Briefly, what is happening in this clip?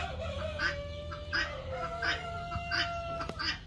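A flock of chickens clucking in short, repeated calls.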